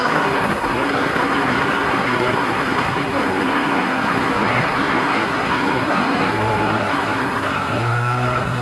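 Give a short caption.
Single-deck bus driving past close by and pulling away, its diesel engine drone running under steady road and traffic noise.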